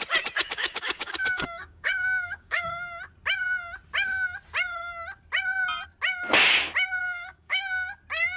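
A dog yipping and whimpering over and over, about a dozen short high-pitched yelps evenly spaced, with one louder noisy burst in the middle. A fast run of clicks comes first.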